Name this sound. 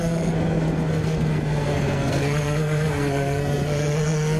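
kart engine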